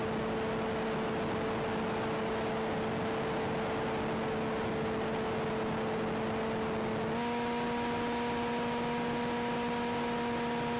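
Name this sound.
RC plane motor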